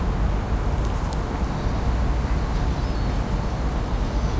Mayflower Park soundscape
Distant gulls, boats and traffic.
Zoom F3, Pluggy XLR mics